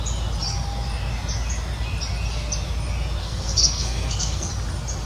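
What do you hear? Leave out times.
Birds chirping in the surrounding trees, short high calls scattered throughout.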